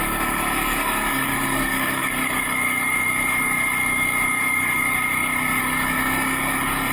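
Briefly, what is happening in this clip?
Motorcycle engine running while riding at road speed. Its pitch drops and rises again a few times.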